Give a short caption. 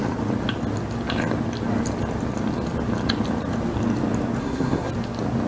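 Kitten eating from a ceramic bowl: wet, smacking chewing with scattered sharp clicks, over a steady low purr as it eats.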